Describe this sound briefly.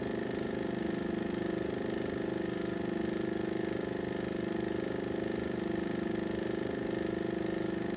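16mm film projector running: a steady mechanical hum with a fast, even flutter underneath, unchanging throughout.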